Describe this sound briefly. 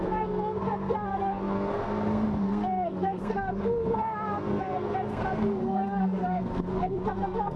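In-car sound of a Peugeot 106 rally car's four-cylinder engine driven hard on a special stage. The revs rise and fall with the corners.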